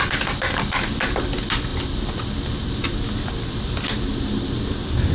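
Tarot cards shuffled by hand: a quick run of snapping clicks, about six or seven a second, that stops about a second in. A few single taps follow, the sharpest about three and a half seconds in, as cards are set down on a wooden table.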